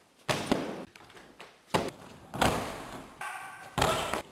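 Several heavy thuds of bodies landing on padded gym crash mats from flips and throws, about five impacts spaced unevenly.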